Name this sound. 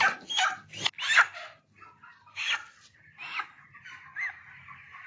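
chicken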